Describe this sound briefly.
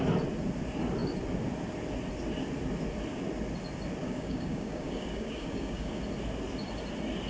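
Moscow Metro 81-765/766/767 "Moskva" train running through a tunnel, heard from inside the carriage.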